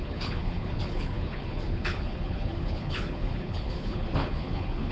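Steady low rumble of background machinery, with scattered light clicks and knocks from hands working on wiring and parts inside a clothes dryer's opened lower panel.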